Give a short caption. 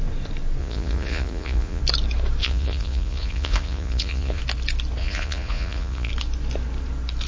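Close-miked chewing and scattered small cracks and clicks of cooked crab shell as the meat is picked out by hand and eaten, over a steady low hum.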